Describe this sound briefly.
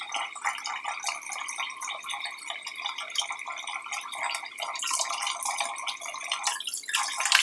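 Kitchen tap running into a stainless steel sink while dishes and utensils are rinsed by hand, the stream's splash breaking up now and then as hands pass through it. A few short clinks of utensils.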